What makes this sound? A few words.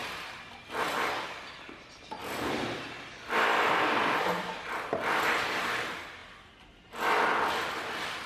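plastering tool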